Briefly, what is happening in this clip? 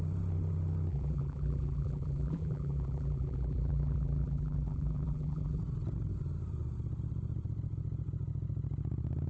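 Yamaha MT-07's 689 cc parallel-twin engine under way, its note climbing under throttle and dropping sharply at several gear changes.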